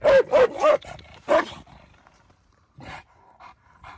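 Large shepherd dog barking: four deep, loud barks in quick succession in the first couple of seconds, then it falls quiet.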